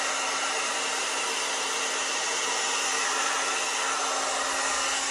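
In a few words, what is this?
hair dryer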